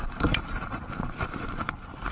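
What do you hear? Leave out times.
Footsteps and rustling through forest undergrowth, with irregular knocks and snaps of twigs and leaves close by.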